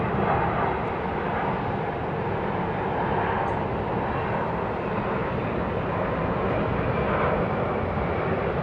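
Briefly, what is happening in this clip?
Airbus A330-300 turbofan jet engines on landing approach.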